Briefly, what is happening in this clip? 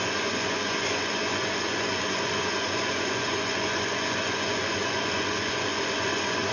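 Electric stand mixer running at a steady speed, its beater creaming margarine batter in a stainless steel bowl: a constant motor hum and whine that does not change.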